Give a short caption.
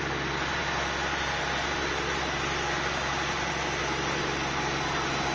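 Boat engine running steadily under way: a constant drone with a loud hiss of wind and water over it. The drone's pitch and tone change abruptly a few times.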